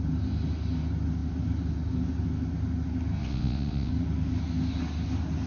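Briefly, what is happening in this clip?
Steady low mechanical hum in a small room.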